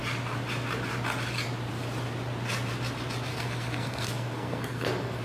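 Scissors cutting black paper: several faint, irregularly spaced snips.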